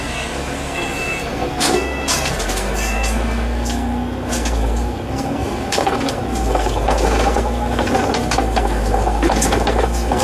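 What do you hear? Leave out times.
On-board sound of an Alexander Dennis Enviro500 MMC double-decker bus.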